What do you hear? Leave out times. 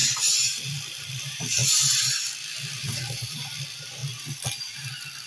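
The motor and plastic gearbox of a Zoids Iron Kong toy running as the model walks: a steady pulsing hum with light gear clicks.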